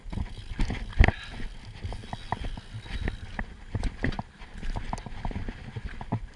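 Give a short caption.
Giant Trance Advance full-suspension mountain bike ridden fast down a dirt singletrack: tyres rolling over the trail, with irregular knocks and clatter as it hits roots and bumps.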